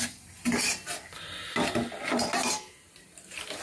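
Long steel ladle scraping and clinking against a stainless steel bowl as hot oil is stirred and ladled, in several short bouts, the loudest about two and a half seconds in.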